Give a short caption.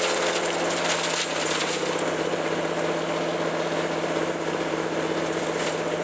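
Forwarder-mounted wood chipper chipping brush and small trees fed in by a crane grapple: a loud, continuous grinding noise over the machine's engine hum, whose tone shifts a couple of times as the load changes.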